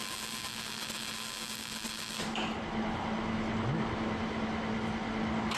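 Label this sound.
MIG welder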